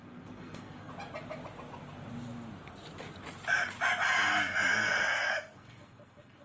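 A rooster crowing once, a single call of about two seconds starting a little past halfway through.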